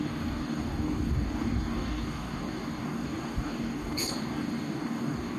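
Steady low background rumble, with one short high chirp from a lovebird about four seconds in.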